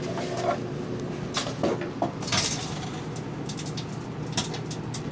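Microwave oven running with a steady hum while a DVD inside arcs, the metal layer of the disc sparking with irregular sharp crackles and snaps, the loudest around two seconds in.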